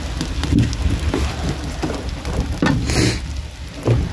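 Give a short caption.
Flat dough cakes frying in oil in a shallow metal pan, sizzling steadily, with a metal spatula scraping and clicking against the pan as they are turned.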